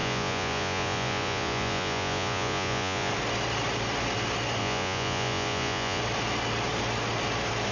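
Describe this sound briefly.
Aircraft engines running steadily on final approach to landing: a loud, constant drone with a strong low hum, heard from aboard the plane.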